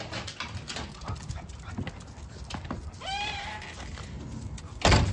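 A pug's short, high whine about three seconds in, among scattered light clicks, then a loud thump near the end.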